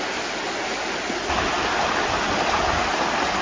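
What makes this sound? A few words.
stream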